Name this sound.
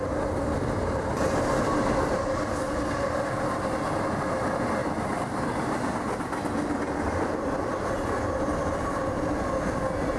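freight train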